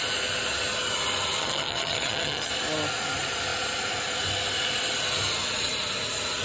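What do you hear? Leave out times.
Bosch circular saw running free without cutting, a steady motor whine and rush of air from the spinning blade, used as a blower to fan a charcoal fire.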